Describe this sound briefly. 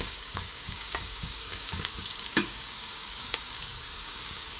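Chopped onion and freshly added garlic sizzling in olive oil in a stainless steel pot.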